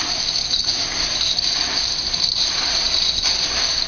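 Hands tossing and stirring popcorn in a large stainless steel bowl, a steady dry rustling of the kernels.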